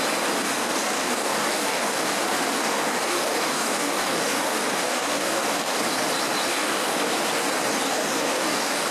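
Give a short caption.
Kirowa Woda, a Tatra mountain stream, rushing with a steady, even sound of flowing water that does not change.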